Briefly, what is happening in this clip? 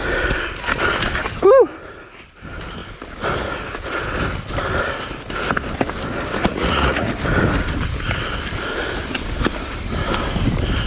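Mountain bike ridden down a rocky dirt singletrack: continuous tyre and trail noise with many knocks and clatter from the bike over rocks and roots.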